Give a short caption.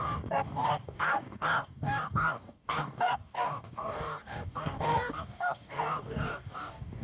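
A flock of domestic geese honking: many short calls from several birds at once, overlapping in quick succession.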